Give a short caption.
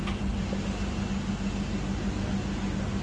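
A steady, fan-like machine hum, with a few faint ticks scattered through it.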